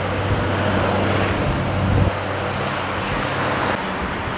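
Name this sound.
engine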